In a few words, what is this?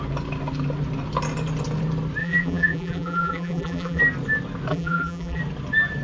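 whistling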